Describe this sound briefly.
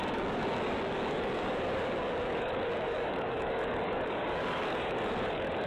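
Racing kart engine heard loud from on board at speed, its revs rising and falling through the corners.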